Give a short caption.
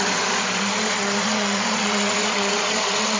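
Diesel pickup truck engine running at high, sustained revs under full load while dragging a pulling sled.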